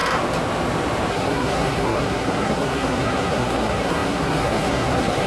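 Steel suspension cable sliding through a lighting-fixture gripper as the gripper is pushed up it: a short rasp that ends under half a second in, followed by a steady, even hiss.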